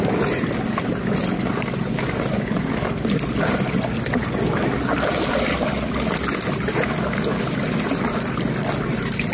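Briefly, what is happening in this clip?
Swamp buffaloes tearing and chewing floating kumpai batu grass in water, a steady run of small crunching and rustling clicks with water sloshing around their heads, over wind noise on the microphone and a steady low hum.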